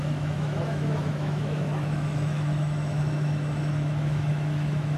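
Steady low drone that holds one pitch, over the general noise of a busy indoor hall with a murmur of voices.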